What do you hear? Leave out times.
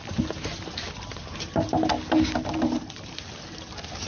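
A mesh net bag of freshly caught live prawns and wet leaf litter being handled and tipped into a sack.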